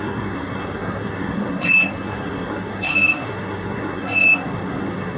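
WitBlox buzzer module of a home-made burglar alarm sounding three short high beeps about a second and a quarter apart, set off as a hand comes near the infrared distance sensor at the model house's doorway.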